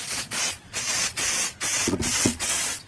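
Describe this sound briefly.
Aerosol spray can of lubricant hissing in about eight short bursts, the last one the longest, as it coats a reground crankshaft's journals against corrosion.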